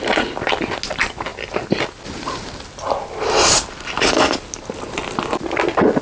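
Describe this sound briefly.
Close-miked biting and chewing of sauce-glazed Korean seasoned fried chicken on the bone. The crispy coating crunches in an irregular string of bites.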